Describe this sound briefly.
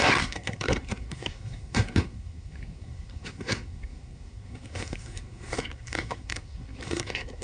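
Plastic clamshell VHS cases and cassettes being handled: irregular rustling and scraping of plastic, with several sharp clicks as cases are opened and shut and tapes moved.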